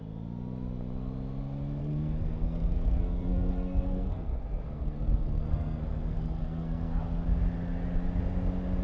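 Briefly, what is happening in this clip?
Yamaha Tracer 9 GT's three-cylinder engine accelerating hard out of a hairpin.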